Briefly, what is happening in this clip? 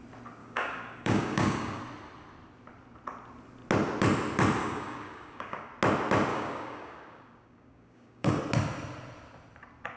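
Claw hammer driving finish nails into a pre-drilled oak threshold laid on a wood floor.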